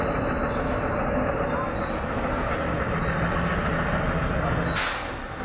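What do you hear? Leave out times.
Cabin noise inside a moving Trolza-5275.06 Optima trolleybus.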